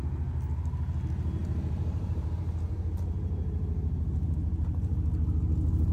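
Cammed Chevrolet Impala SS's LS4 V8 idling with a steady, pulsing exhaust note, getting a little louder about four and a half seconds in.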